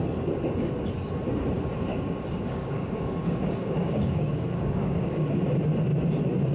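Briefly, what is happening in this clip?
Keihan Main Line electric train heard from inside a passenger car, running at speed with a steady rumble of wheels and motors.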